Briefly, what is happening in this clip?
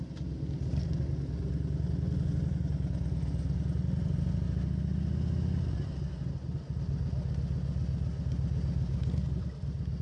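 Harley-Davidson Road King's V-twin engine running under way, a steady low rumble.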